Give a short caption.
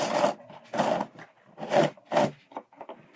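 Metal hand tools clattering and scraping in the trays of a plastic tool case as it is rummaged through: an irregular run of knocks and clicks, with scraping and rubbing between them.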